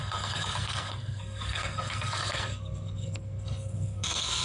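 Hand-cranked pasta-roller machine turning with small clicks and rubbing as a sheet of kue bawang dough is fed through its rollers. About four seconds in, this gives way abruptly to a steady, louder sizzle of dough frying in hot oil.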